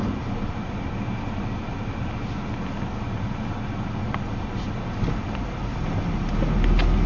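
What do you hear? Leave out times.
Car engine and road rumble heard from inside a taxi's cabin.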